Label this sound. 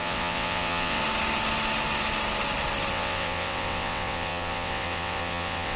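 room tone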